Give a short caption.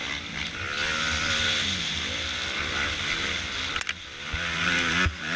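Motocross bike engine ridden hard on a dirt track, heard on board: the pitch repeatedly rises and drops as the rider accelerates, shifts and backs off.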